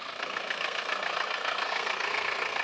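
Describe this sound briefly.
Audi A6's 1.9 TDI four-cylinder turbodiesel engine running.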